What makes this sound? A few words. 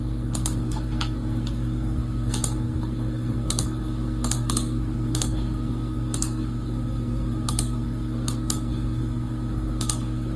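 computer mouse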